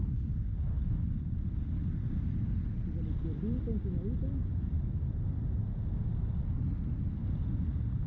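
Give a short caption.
Loud, steady wind buffeting an action camera's microphone in flight under a tandem paraglider: a continuous low rumble of rushing air.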